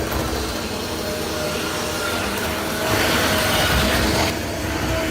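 HO-scale model train running on the layout's track: a steady hum from its small electric motor with wheel-on-rail rumble, getting louder and hissier for about a second and a half a little after the middle.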